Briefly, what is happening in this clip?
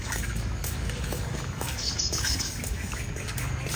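Outdoor background noise.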